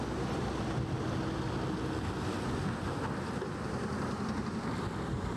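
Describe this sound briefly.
Steady rush of wind on the microphone mixed with floodwater flowing and splashing through a street.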